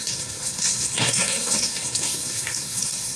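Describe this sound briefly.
Potato cutlets shallow-frying in hot oil in a frying pan: a steady sizzling hiss full of small crackles.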